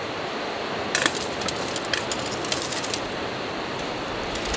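Metal tongs clinking against a steel grill grate over a wood fire: a run of light metallic clinks in the middle, over a steady hiss.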